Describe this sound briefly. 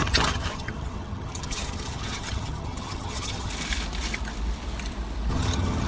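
Steady low rumble inside a parked car's cabin, with scattered crinkles and clicks from paper food wrappers and eating.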